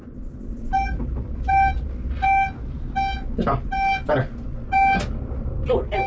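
An elevator beeping over and over, about one beep every three-quarters of a second, each beep the same single pitch. Beneath it runs a low steady rumble, and a few short sharp sounds fall between the beeps.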